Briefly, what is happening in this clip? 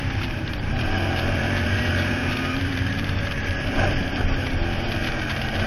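ATV engine running steadily while the quad rides over a rocky trail.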